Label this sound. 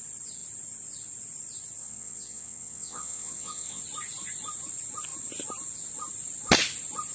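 air rifle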